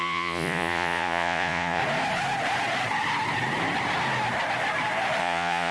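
Car tyres screeching in one long, continuous squeal. The pitch dips slightly about half a second in and then holds steady.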